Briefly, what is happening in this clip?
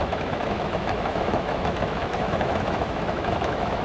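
Steady rain falling.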